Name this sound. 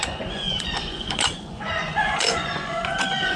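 rooster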